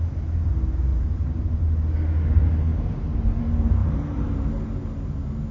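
Low background rumble that swells a little in the middle and eases off again.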